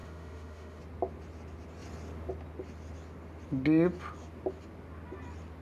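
Marker pen writing on a whiteboard: faint scratching strokes with a few short ticks of the tip against the board.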